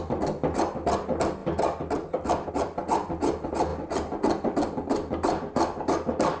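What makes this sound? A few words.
hand plane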